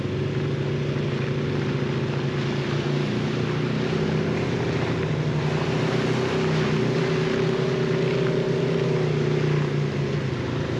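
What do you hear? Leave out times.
Side-by-side UTV engine running steadily under light throttle while driving, heard from on board.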